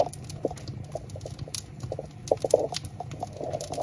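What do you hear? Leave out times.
Wood fire crackling in the firebox of a masonry baking oven, where split logs and an oil-soaked egg-carton firelighter in a paper tube are burning. It gives irregular sharp pops and ticks over a steady low hum.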